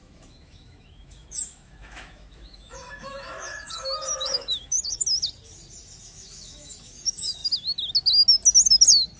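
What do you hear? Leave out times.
Caged leaf warbler (cikrak daun, kept as 'pare pare') singing.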